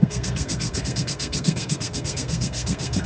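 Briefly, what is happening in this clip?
Felt-tip marker scribbling quickly back and forth on paper, colouring in a small drawn heart.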